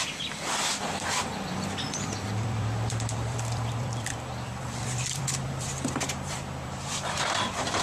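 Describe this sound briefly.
Hands working a subwoofer's freshly glued rubber surround against its metal basket.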